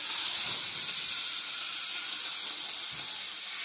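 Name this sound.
plasma cutter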